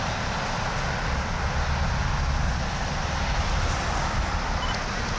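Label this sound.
car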